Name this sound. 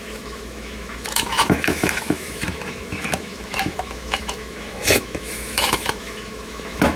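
spoon and can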